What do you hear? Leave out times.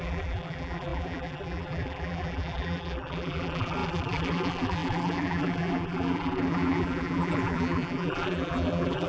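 Jet airliner engines running steadily, a hum with a held whine.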